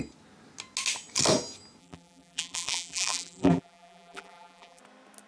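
Hand crimping tool clicking shut as it crimps a Deutsch connector pin onto a wire: a group of sharp metallic clicks about a second in, then a quicker run of clicks from about two and a half to four seconds in. After that come only faint handling ticks.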